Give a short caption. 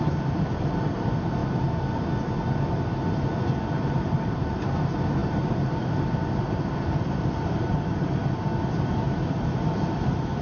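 Cabin noise of a Boeing 757-200 airliner landing.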